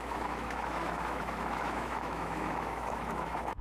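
Portable generator running with a steady low hum, with a few faint clicks and crunches of fat bike tyres on gravel. The sound cuts off suddenly near the end.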